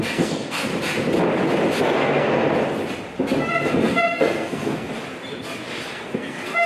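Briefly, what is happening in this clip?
Crowd noise in a large echoing hall during a wrestling match.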